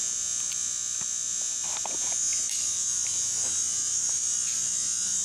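Steady high-pitched electrical buzz, with a few faint clicks and taps about one and a half seconds in.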